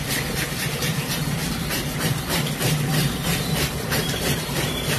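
Fish scales being scraped off with a hand scaler under running tap water: rasping strokes, about three a second, over the water and a steady low hum.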